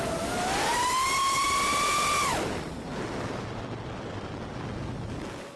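Motors and three-blade props of a 5-inch FPV racing quadcopter (2306 2450 kV brushless motors) whining in flight, as heard through a RunCam Split 2's onboard microphone. The whine climbs in pitch about half a second in, holds, then drops away about two and a half seconds in, leaving a rushing noise.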